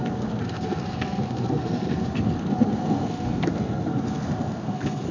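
A fishing boat's motor running steadily at trolling speed, with a faint steady whine and wind noise on the microphone.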